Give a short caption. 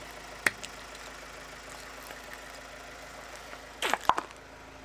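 Car engine idling steadily under a slowly rolling car tyre as it crushes small objects.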